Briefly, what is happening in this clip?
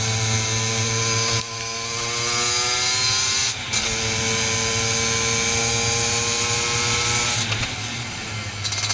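Racing kart engine heard on board at full throttle, its pitch climbing steadily as the kart accelerates and dropping suddenly each time the driver lifts off for a corner, several times over, with a steady hiss on top.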